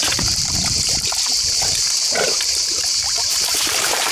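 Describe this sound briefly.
Spring water trickling from a spout into a stone trough, with a Newfoundland puppy lying in the shallow water and sloshing it now and then as it shifts, over a steady high-pitched insect chorus.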